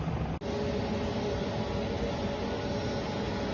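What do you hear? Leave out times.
Aircraft engines running loud and steady with a low hum as an airliner taxis.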